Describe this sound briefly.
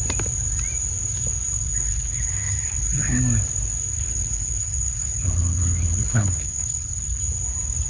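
Insects trilling in one steady, high-pitched drone over a low background rumble.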